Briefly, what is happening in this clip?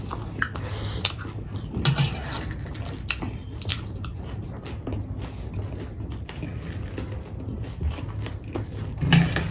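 Several people chewing and crunching spicy chatpate, a crunchy crushed-noodle snack, in short scattered bites and mouth clicks.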